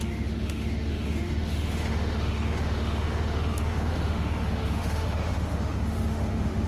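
ATV engine idling steadily, with a few faint clicks over it.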